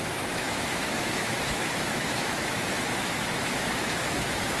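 Heavy rain falling steadily on a waterlogged road, an even, unbroken wash of rain noise.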